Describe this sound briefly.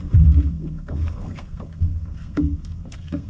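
Knocks and clicks of handling on a fishing boat.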